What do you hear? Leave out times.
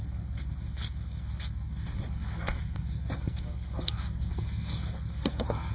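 Steady low rumble of wind buffeting the camera's microphone, with scattered knocks and rubs from the camera being handled.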